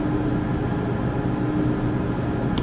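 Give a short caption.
Two computer mouse clicks, each a quick press-and-release.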